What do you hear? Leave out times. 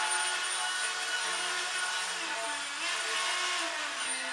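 Cordless angle grinder fitted with an abrasive cone, grinding the inside of a steel pipe to smooth out burr-bit marks.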